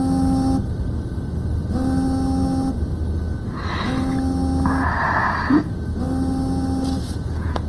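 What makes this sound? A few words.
phone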